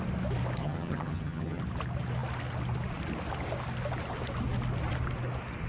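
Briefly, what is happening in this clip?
Sea kayak being paddled on calm water: water splashing and trickling around the paddle blades and hull, with many small splashes and drips. A low steady hum runs underneath for the first part and fades out.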